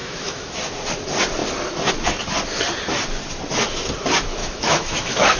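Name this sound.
footsteps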